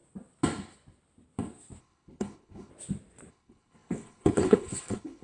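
Irregular soft thuds and knocks of a large inflatable plastic ball being kicked and bouncing on carpet, about one a second, with a busier, louder cluster of knocks and scuffles about four seconds in.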